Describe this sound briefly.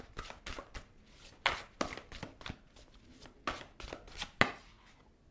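Deck of tarot cards being shuffled and handled on a table.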